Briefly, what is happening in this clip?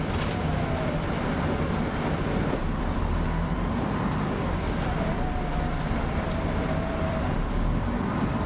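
Cabin sound of a Scania N113CRB non-air-conditioned city bus on the move: the diesel engine runs steadily with road noise, and fittings give off scattered rattles and clicks.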